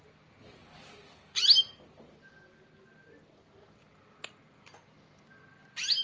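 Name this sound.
nestling bird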